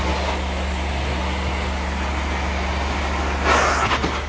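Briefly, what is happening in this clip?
Carpet steam-cleaning extractor and wand: a steady machine drone with the hiss of hot water spraying and being sucked up through the wand.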